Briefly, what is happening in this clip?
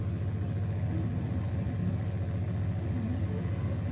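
Loud, steady distorted drone from a live band's guitar and bass amplifiers, held between songs.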